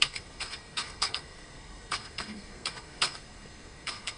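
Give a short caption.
Typing on a computer keyboard.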